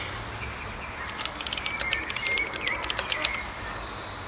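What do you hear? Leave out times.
Birds chirping over a steady low outdoor rumble, with four short runs of rapid tapping on a phone's keyboard.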